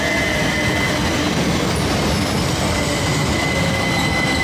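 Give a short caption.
Southern Class 377 Electrostar electric multiple unit running past along the platform.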